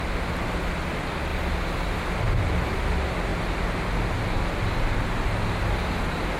Zhongzheng Bridge, Hualien City - In the bottom of the bridge
In the bottom of the bridge
Binaural recordings
Zoom H4n+ Soundman OKM II
Hualien County, Taiwan, 24 February 2014, 12:38